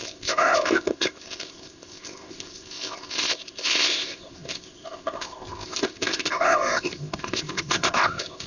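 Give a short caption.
Steel trowel scraping and tapping in repeated short clicks as it levels sand and scoops cement mortar from a metal pan, spreading it onto a packed sand form.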